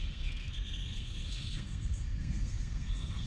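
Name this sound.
kart tyres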